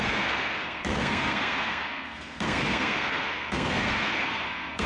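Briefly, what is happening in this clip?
Handgun shots at an indoor shooting range.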